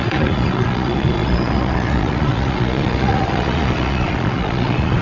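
Steady low background rumble, with one sharp wooden tap about a third of a second in.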